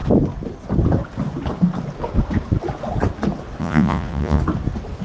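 Irregular low thuds and knocks of footsteps on a fibreglass boat deck, with wind on the microphone.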